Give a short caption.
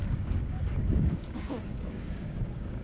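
Wind buffeting the microphone with a steady low rumble while riding a tandem bicycle along a paved path.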